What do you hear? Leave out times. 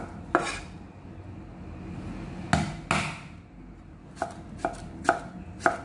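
Chinese cleaver slicing cucumber on a round wooden chopping block: quick runs of sharp knocks of the blade on the wood, broken by short pauses.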